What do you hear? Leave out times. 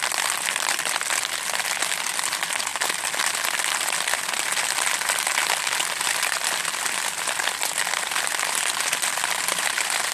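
Rain pattering on the Dyneema fabric of a Hyperlite Mountain Gear UltaMid 2 pyramid shelter, heard from inside.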